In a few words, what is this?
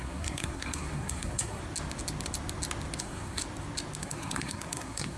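plastic wrap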